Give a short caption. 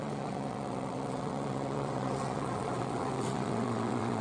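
Telolet multi-tone air horns on passing Indonesian tour buses and a truck, sounding in held notes that step from pitch to pitch like a tune over heavy engine noise.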